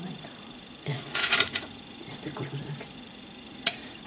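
Light handling noise from a makeup eyeshadow palette: a rapid cluster of sharp clicks about a second in, a few faint taps, and one sharp click near the end. A brief hummed 'mm' comes at the start.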